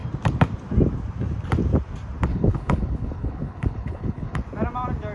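A volleyball being hit and bounced, a series of sharp slaps at irregular intervals, some close together. A brief voice follows near the end.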